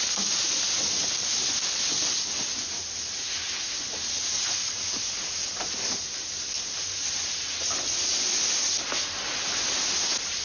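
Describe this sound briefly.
Fabric and bedclothes rustling as a person in a satin nightgown moves about and gets into bed, over a steady hiss.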